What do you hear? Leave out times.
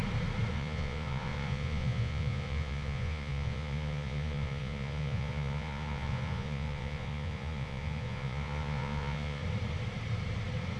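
Steady low rumble of air rushing over a glider's canopy and airframe in flight, heard from inside the cockpit.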